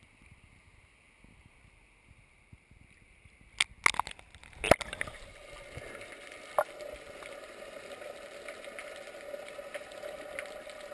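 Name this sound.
water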